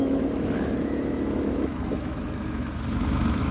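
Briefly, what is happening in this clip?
Nissan GT-R R35 twin-turbo V6 and a Porsche 911 accelerating hard from a standing start in a drag race.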